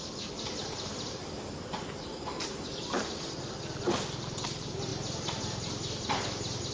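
Outdoor woodland ambience: a steady, high, finely pulsing insect drone, with three sharp snaps or knocks in the second half, the loudest just before the middle of that stretch.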